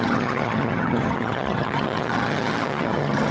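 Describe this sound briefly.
Lake water sloshing as a person wades through shallow water, with small waves lapping at the shore.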